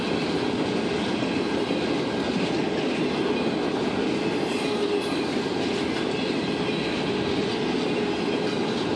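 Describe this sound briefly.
Freight train's flatcars rolling steadily past: a continuous rumble of steel wheels on rail, with a faint high wheel squeal.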